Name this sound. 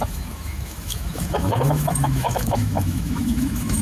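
chicken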